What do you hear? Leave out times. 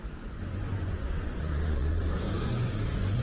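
Road traffic on a city street: a steady rumble of cars driving past.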